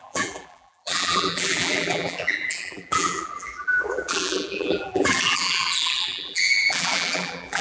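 Doubles badminton rally in an echoing hall: a string of sharp racket hits on the shuttlecock, roughly one every second, including an overhead smash, with short squeaks of court shoes on the floor between them.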